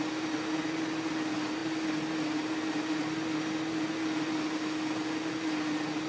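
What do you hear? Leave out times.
Electric smoothie blender running on a long blend, pureeing puppy food and hot water into mush.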